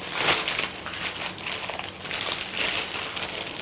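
Plastic zip-lock bag crinkling and rustling in several crackly surges as a block of dough is slid out of it.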